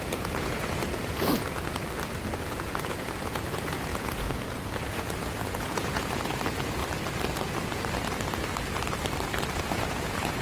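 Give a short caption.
Steady rain pattering on an umbrella canopy, a dense stream of small drop ticks.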